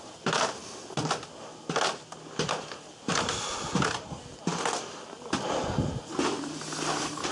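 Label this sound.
footsteps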